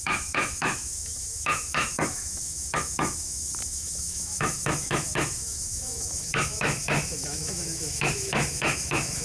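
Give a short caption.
A hammer tapping a carving chisel into wood in quick runs of three to five sharp strikes, with short pauses between runs. A steady high insect drone runs underneath.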